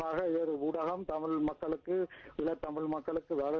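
Speech only: a person talking continuously, with no other sound standing out.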